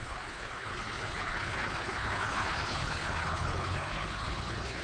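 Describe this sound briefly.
Airbus A330's twin Rolls-Royce Trent 700 turbofans running at taxi power, a steady jet whine and rumble.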